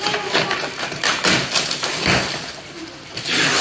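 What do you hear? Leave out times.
Brown kraft packing paper rustling and tearing in short bursts as it is pulled off a cardboard box.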